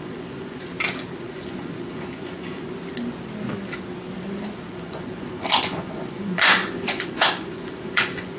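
Snow crab leg shells cracking as they are cut with kitchen scissors and broken by hand: a faint click early, then about six sharp cracks from about five and a half seconds in, the loudest about six and a half seconds in.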